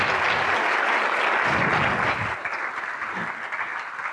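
Audience applauding, strongest in the first two seconds or so and dying away toward the end.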